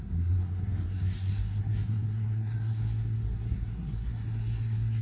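A steady low rumble, with a few faint short bird chirps near the end.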